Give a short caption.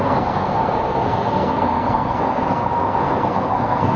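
Kyoto Municipal Subway Tozai Line 50 series train running underground, heard from inside the car: steady running noise of wheels on rail.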